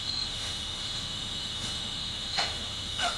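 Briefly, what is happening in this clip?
Steady chorus of crickets and other night insects trilling without a break.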